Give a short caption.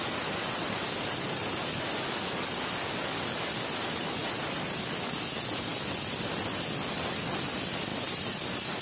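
Stovetop pressure cooker whistling: steam hisses out loudly and steadily past the weight on the lid as the cooker reaches pressure.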